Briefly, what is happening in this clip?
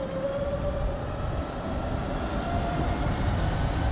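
Electric go-kart's motor whine rising and falling as the kart speeds up and slows for corners, over a low rumble, with short high tyre squeals several times as it goes through the turns.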